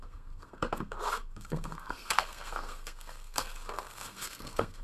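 Clear plastic shrink wrap crinkling and tearing as it is pulled off a sealed trading card box. The crackling is irregular, with a few sharp snaps.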